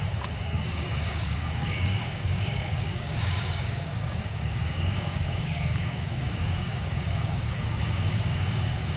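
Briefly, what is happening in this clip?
Steady outdoor background noise.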